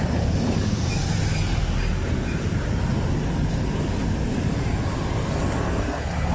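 Steady low engine and road rumble, heard from on board a vehicle moving slowly in traffic. A few faint clicks come near the end.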